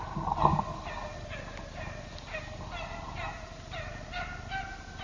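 Drever hound whining: a quick series of short, high, wavering cries, about three a second.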